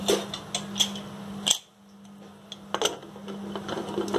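Aluminium pressure cooker lid being fitted and turned into place: a series of sharp metallic clicks and scrapes, over a low steady hum.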